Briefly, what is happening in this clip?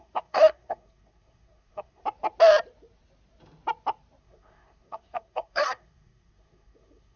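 Hens cackling: repeated runs of short clucks that build to a louder note.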